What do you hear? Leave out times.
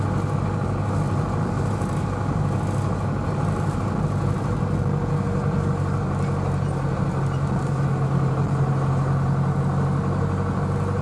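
International Harvester tractor engine running steadily as the tractor drives along, heard from inside its cab.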